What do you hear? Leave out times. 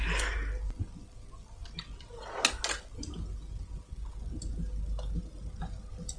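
Handling noise at a workbench.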